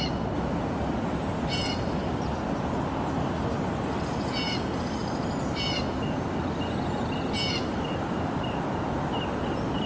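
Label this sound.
bird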